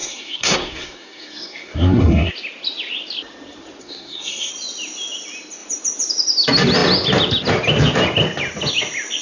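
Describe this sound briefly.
Small hand trowel digging in damp sand: a few short scrapes.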